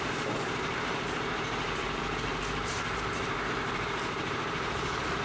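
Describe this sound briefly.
A running engine droning steadily, with a few faint clicks.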